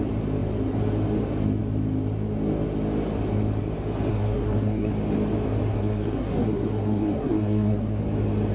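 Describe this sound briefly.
Steady drone of the De Havilland DHC-8-300's Pratt & Whitney PW123 turboprop engines and propellers at low power, heard inside the cabin: a strong low propeller hum with a stack of steady tones above it and an even level.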